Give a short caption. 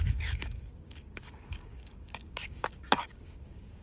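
Metal fork mashing avocado and scraping against a plastic bowl.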